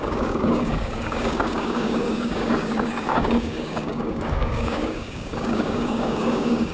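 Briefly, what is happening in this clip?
YT Jeffsy full-suspension mountain bike descending a dry, hard, slippery dirt trail at speed: tyres rolling and scraping over the packed surface, with frequent thumps and rattles as the bike hits bumps.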